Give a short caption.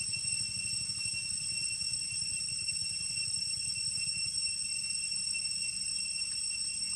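A steady, engine-like low rumble with a fast even pulse, under a constant high-pitched whine.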